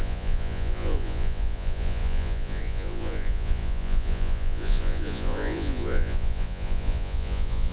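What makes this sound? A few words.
car interior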